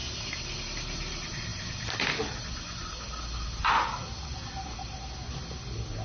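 A sharp knock about two seconds in and a second, duller knock with a short rustle just under two seconds later, over a steady hiss, as small shoe-rack parts are handled on a tabletop.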